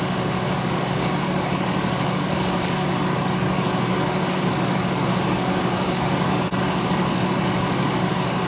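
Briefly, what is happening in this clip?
Sawmill engine running steadily.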